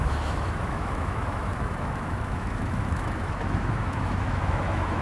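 Steady rushing wind and road noise on a bicycle ride camera, with street traffic around.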